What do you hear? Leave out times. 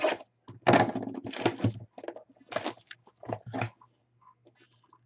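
Clear plastic shrink wrap crinkling in irregular crackles as it is slit and peeled off a small cardboard box.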